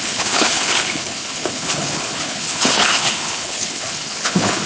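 Oiled, seasoned center-cut pork chops sizzling as they sear on a very hot grill of about 700 degrees, a steady hiss with a few scattered crackles and pops.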